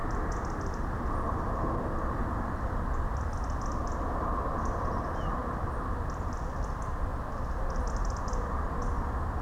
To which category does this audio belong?
Soundscapes > Nature